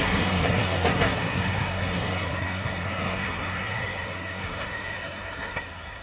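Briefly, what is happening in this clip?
Diesel engine of a yellow JR Kyushu KiHa 125 single-car railcar running as it moves along the track, with a few clacks of the wheels over rail joints.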